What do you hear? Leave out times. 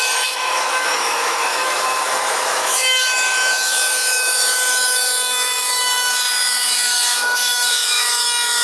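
Electric hand planer shaving a foam surfboard blank.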